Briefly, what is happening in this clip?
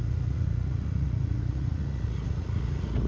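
Motorcycle engine running as the bike is ridden through town traffic, over a strong steady low rumble.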